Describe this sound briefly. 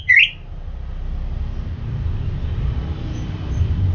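Orange-headed thrush singing.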